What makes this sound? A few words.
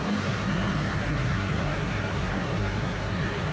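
washing machine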